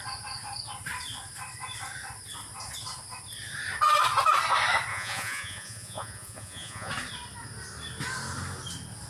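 A rooster crowing once, about four seconds in, amid many short, quieter chicken calls.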